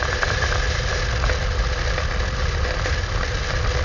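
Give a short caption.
Motorcycle cruising at a steady speed, its engine running with wind and road noise, heard from a camera mounted on the bike.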